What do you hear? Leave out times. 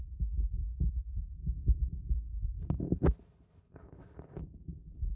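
Heartbeat through a stethoscope's diaphragm: a regular run of low lub-dub thumps.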